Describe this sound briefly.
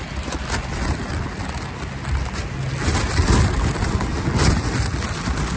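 Wind noise buffeting the microphone.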